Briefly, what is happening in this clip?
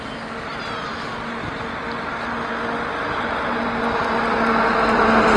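A motor vehicle's engine drawing near.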